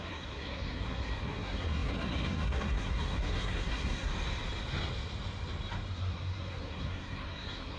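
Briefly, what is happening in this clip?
Long freight train of autorack cars rolling past close by: a steady rumble of steel wheels on rail with clatter, and thin high squealing tones over the top.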